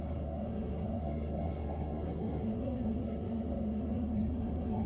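Doosan DX140 excavator's diesel engine running steadily at a constant speed, with an even low hum.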